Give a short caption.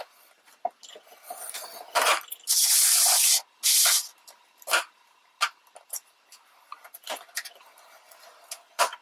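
A scoring stylus drawn along the grooves of a scoring board through a sheet of scrapbook paper: a few short scratchy strokes.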